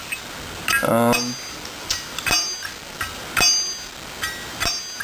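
Zippo lighter lid flipped open and snapped shut several times, sharp metallic clinks with a brief ring, the stiff, freshly tightened hinge being worked loose. A short voice sound about half a second in.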